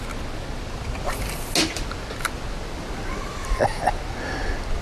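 A few scattered sharp clicks and knocks: a short hiss ending in a click about one and a half seconds in, a fainter click, then the loudest knock and a second one close behind it near four seconds in.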